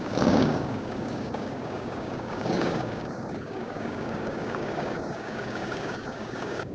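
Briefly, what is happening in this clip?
A late-1960s Ford Mustang coupe driving, its engine and tyres heard under heavy wind noise on the microphone.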